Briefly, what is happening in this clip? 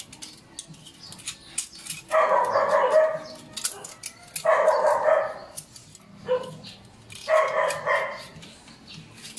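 Dogs barking in repeated bouts.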